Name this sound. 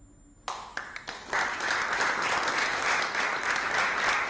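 audience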